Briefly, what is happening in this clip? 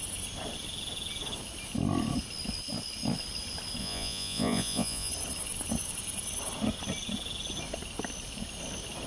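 Wild boar giving a handful of short grunts while rooting, over a steady high-pitched chirring background.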